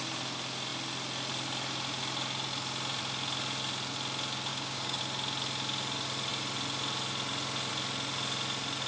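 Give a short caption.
Compost shredder's single-cylinder stationary diesel engine running at a steady speed, the shredder turning over empty with nothing fed in.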